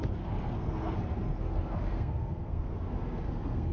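Steady low rumble of a car's tyre and engine noise, heard from inside the cabin while driving, with a faint steady hum running through it.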